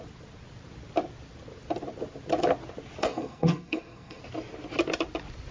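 A small electric space heater's power cord being unwound and handled: scattered clicks and short rustles, with a sharp knock about three and a half seconds in, the loudest.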